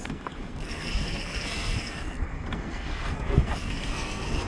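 Wind buffeting the microphone, with water moving against a kayak. A thin, steady, high whir comes in about a second in and again past the middle.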